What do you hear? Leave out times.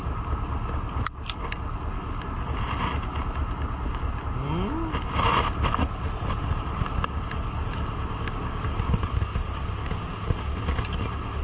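A boat's engine running steadily, a continuous low rumble with a few sharp knocks and clicks over it.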